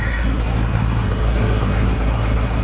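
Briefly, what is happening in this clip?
Case 1845C skid steer's diesel engine running.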